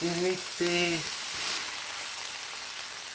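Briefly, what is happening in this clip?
Pork spare ribs sizzling steadily on the hot grill plate of an air fryer, an even frying hiss.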